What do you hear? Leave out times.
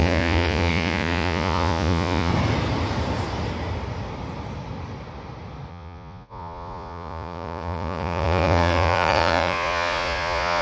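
Electric trains passing close at speed on an overhead-wire main line: a DB class 425 electric multiple unit approaches and rolls past.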